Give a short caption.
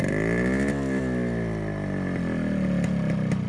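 Yamaha RX135's two-stroke single-cylinder engine running at a steady idle.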